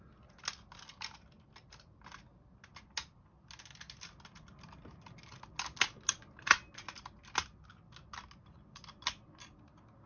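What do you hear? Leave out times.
Plastic joints and panels of a Super Wings transforming plane toy clicking and snapping irregularly as it is folded by hand between plane and robot form.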